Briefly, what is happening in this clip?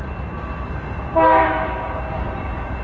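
A passing train's steady rumble and rail noise, with a swelling hiss of wheels that fades out.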